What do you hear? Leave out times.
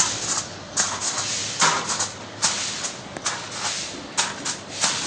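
A metal skewer stabbing holes through aluminium foil lining the bottom of a large metal cooking pot.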